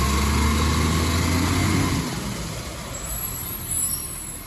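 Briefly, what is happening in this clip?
Side-loading garbage truck's diesel engine revving as the truck pulls away.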